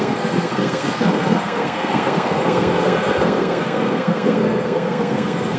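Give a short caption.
Bell 412 helicopter's twin turbine engines running on the ground with the rotors turning, a steady turbine whine over rotor and exhaust noise.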